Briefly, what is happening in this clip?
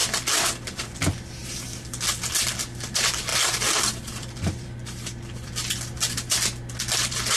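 Foil wrappers of Panini Diamond Kings baseball card packs crinkling and tearing as the packs are ripped open one after another, with cards sliding out in between. A faint steady low hum runs underneath.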